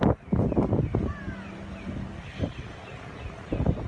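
Strong wind buffeting the phone's microphone in heavy rumbling gusts, loudest in about the first second and again near the end, with a lighter rush of wind between.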